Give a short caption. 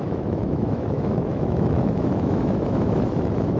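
Car driving: a steady low rumble of engine and tyres on asphalt, mixed with wind buffeting the microphone.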